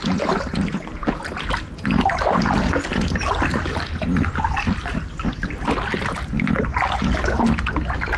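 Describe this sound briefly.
Paddle strokes in calm lake water alongside a packraft: repeated dips and splashes with dripping and gurgling, steady throughout.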